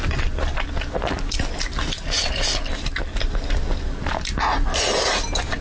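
Wet chewing and lip-smacking clicks from eating spicy salmon slices. About four and a half seconds in there is a longer slurp as a strip of salmon is sucked into the mouth.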